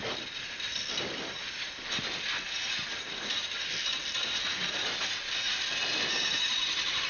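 Cabin noise of a cross-country rally car driven at speed on a dirt stage: a steady rattling hiss of the car body and gravel, with the engine faint underneath.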